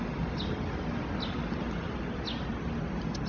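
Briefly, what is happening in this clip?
Outdoor street ambience: a steady low hum.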